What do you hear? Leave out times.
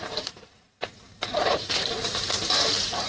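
Chopped onions and green chillies sizzling in hot oil in a pan as they are stirred, with light scrapes and taps of the spoon.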